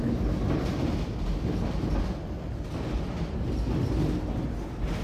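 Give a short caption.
V3A-93 articulated tram in motion, heard from inside the car: wheels running along the rails with a steady low noise and scattered knocks from the track.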